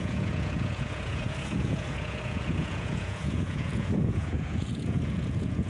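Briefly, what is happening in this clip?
ACE 550 tractor's diesel engine running steadily under load while pulling a hydraulic reversible plough through soil.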